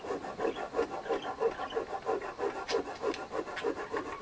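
A small flat file rasping back and forth on a basswood bass-guitar body's carved edge, in short quick strokes about four a second, smoothing out an uneven carve.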